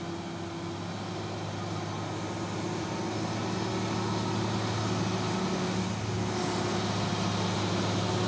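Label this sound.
truck engine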